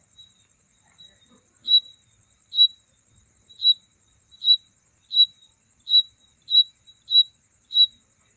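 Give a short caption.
A cricket chirping loudly.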